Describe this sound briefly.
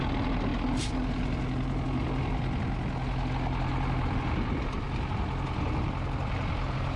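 Truck engine running steadily close by as a lorry piled high with hay drives along a gravel road.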